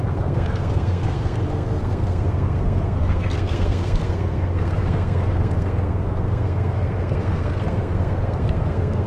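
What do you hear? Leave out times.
Steady low drone of a passing ship's engines over a constant wash of background noise, with a few short bird calls.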